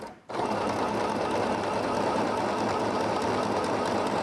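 Mini portable 505 sewing machine running steadily, sewing a straight-stitch test seam with its upper thread tension just raised to 7 to tighten loose stitches. A few short clicks come first, then the machine runs evenly for about four seconds and stops abruptly at the end.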